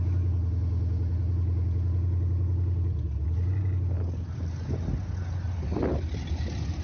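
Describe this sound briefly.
An old car's engine running loud at low speed, heard from inside the cabin.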